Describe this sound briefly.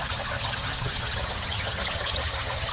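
Very small mountain stream running and trickling over rocks: a steady, even rush of shallow water.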